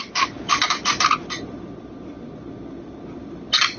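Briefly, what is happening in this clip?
Metal spoon clicking and scraping on a plate as diced strawberries are spooned onto it.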